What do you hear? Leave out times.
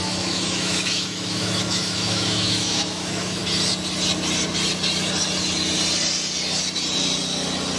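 Compressed-air paint spray gun hissing in long spurts with brief breaks as paint is sprayed onto a truck cab, over a steady low machine hum.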